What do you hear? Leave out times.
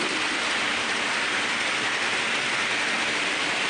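Model diesel locomotive hauling a train of hopper wagons, its wheels rolling on the model track in a steady rushing noise.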